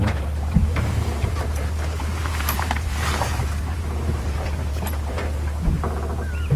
Kildonan Bay, Isle of Eigg - Two Anchors & No Wind
Recorded with a pair of DPA 4060s, an Aquarian Audio H2a hydrophone and a Sound Devices MixPre-3